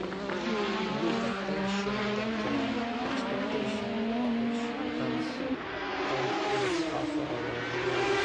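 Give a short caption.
Formula One race car engines running at high revs, their pitch rising and falling repeatedly as the cars accelerate and brake, with several engine notes overlapping.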